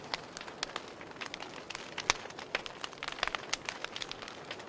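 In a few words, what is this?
paper fire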